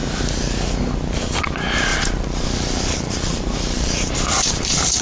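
White pencil scratching across black drawing paper in short strokes, a few about one and a half seconds in and a quicker cluster near the end, over a faint steady room hum.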